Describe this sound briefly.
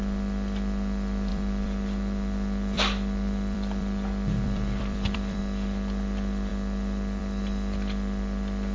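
Steady electrical hum, a constant buzzing drone, with a few faint clicks.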